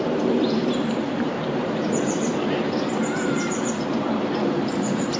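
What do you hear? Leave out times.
Small birds chirping.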